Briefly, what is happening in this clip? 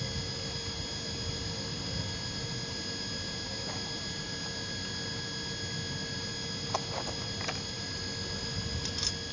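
A steady machine-like whine made of several fixed tones runs throughout.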